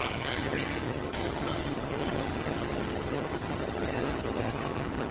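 Steady, loud rumble of a commercial kitchen's ventilation, with a few light clicks and taps of small decorating tools.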